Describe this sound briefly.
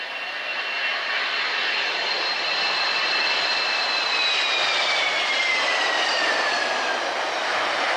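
Boeing 767-200 jetliner landing.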